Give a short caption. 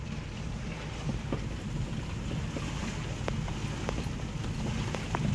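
Car running slowly on a rough dirt track, heard from inside the cabin.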